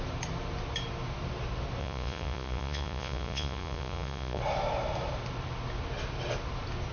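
A man drinking the last of the noodle sauce straight from a ceramic bowl, breathing hard through his nose. There are a few small clicks, and a short slurp about four and a half seconds in.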